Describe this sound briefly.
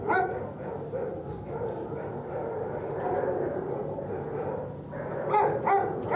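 Dogs barking in a shelter kennel block.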